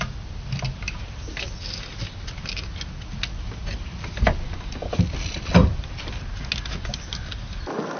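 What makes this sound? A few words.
hand tools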